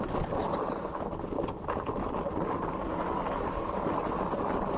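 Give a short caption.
Fat tyres of an electric bike rolling over a rocky dirt trail, with gravel crunching and steady small knocks and rattles as the bike runs over bumps.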